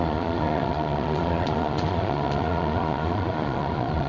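Steady running noise of an SMRT C151 metro train heard from inside the carriage while under way: a constant rumble of wheels on the rail with a steady whine from the drive, and a few faint clicks.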